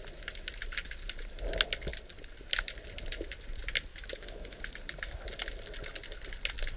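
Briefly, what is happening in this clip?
Underwater sound through an action camera's waterproof housing: a muffled wash of water with a steady scatter of small clicks and crackles.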